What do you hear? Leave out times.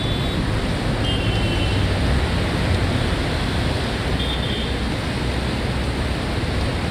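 Road traffic in the rain: a steady hiss of tyres on wet road and falling rain, with vehicles passing.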